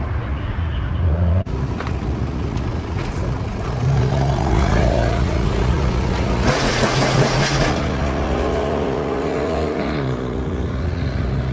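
Modified cars driving away one after another, engines accelerating: the engine note climbs about three and a half seconds in, a loud burst of rushing noise comes about six and a half seconds in and lasts about a second, then the engine note falls as the car lifts off.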